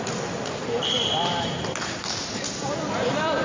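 Wrestling-hall ambience: voices calling out, scattered sharp knocks and thuds, and a steady high whistle lasting about a second, starting about half a second in.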